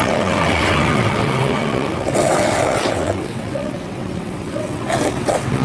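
A metal spoon working in a ceramic soup bowl while someone eats: a brief scrape about halfway through and two sharp clicks of the spoon against the bowl near the end, over a steady low hum.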